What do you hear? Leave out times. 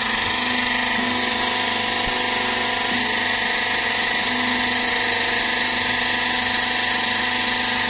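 Hydraulic power unit of a plate hydraulic flipping machine running with a steady whine of several held tones while the flipping frames tilt up towards vertical.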